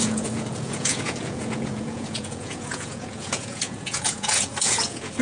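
Two people eating pani puri (fuchka) fast: crisp puri shells cracking in the mouth and tamarind water slurped in, as scattered sharp crunches and short sucking hisses that come thicker near the end.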